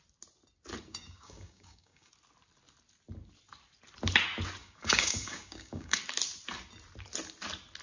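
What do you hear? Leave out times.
Hands kneading, squeezing and stretching glossy slime.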